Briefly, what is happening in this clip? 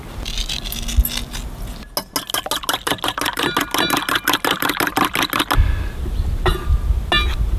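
Hand food preparation for breading: crumbs poured into a ceramic dish.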